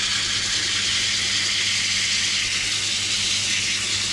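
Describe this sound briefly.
Wood being smoothed against a tool on a running lathe.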